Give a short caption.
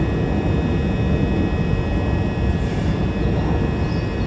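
Electric multiple unit standing at the platform, its electrical equipment giving a steady hum with several high whining tones over a low rumble.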